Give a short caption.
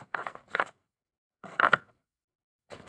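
Rustling and crinkling of cardboard and plastic packaging as the clipper's plastic guide combs and power cord are handled in their box insert, in a string of irregular bursts with short silent gaps.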